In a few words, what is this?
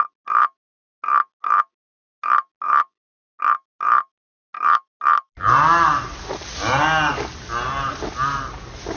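frog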